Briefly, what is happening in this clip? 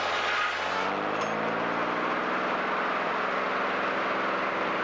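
Sawmill saw cutting through a log, its high whine dropping in pitch as it takes the load, over the steady running of the mill's engine.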